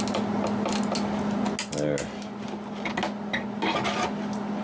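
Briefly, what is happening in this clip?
A small steel pry bar clicking and scraping against a nail head and dry wood, scattered irregular clicks and knocks as a nail is pried up out of a wooden clock case board. A low steady hum runs underneath.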